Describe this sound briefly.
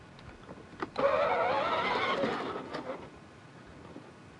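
Battery-powered ride-on toy truck's electric motor and gearbox whirring, in two spells.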